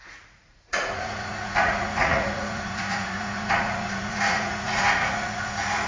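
Small electric wire-rope hoist (winch) of a mini goods lift switched on about half a second in. It runs with a steady hum and a regular clanking knock about every two-thirds of a second as it winds its cable.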